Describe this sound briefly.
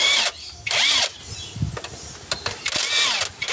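Cordless impact wrench run in short bursts on the cylinder head bolts.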